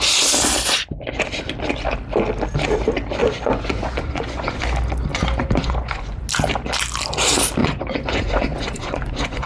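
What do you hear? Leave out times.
Close-miked eating sounds of spicy mixed noodles with vegetables.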